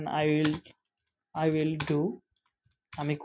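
Computer keyboard keys clicking as a short phrase is typed, under a man's voice speaking in three short stretches.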